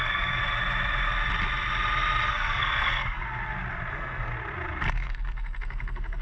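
Scale model car running: a high motor whine that drops in pitch from about three seconds in, then a sudden knock about five seconds in followed by a fast, even rattle.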